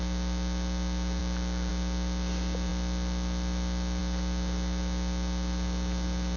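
Steady electrical mains hum: a low, unchanging buzz with a stack of overtones and no other sound.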